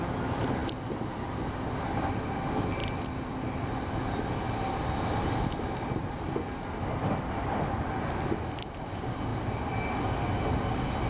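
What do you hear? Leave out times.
Cabin running noise of a JR E233 series 3000 electric commuter train: a steady rumble of wheels on the track with faint steady tones underneath and the odd click from the rails.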